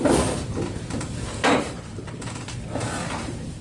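Handling noise at a table: two sharp knocks and scuffs, about a third of a second and one and a half seconds in, of cups being set down and chairs shifting, over low room noise.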